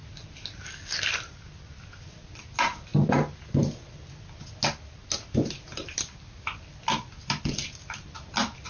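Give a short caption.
Sticky glitter slime squeezed and kneaded by hand, giving irregular short squelches and sharp clicks as it sticks and pulls away, in clusters with brief pauses between.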